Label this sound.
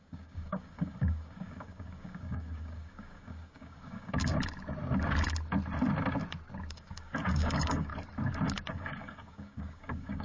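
RC boat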